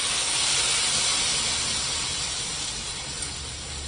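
Sauce poured into a hot copper-lined pan of shrimp and stir-fried vegetables, sizzling and hissing. The hiss is loudest just after the sauce goes in, then slowly dies down.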